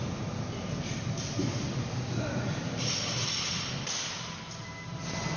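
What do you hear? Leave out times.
Steady low rumble of a large gym hall's background noise.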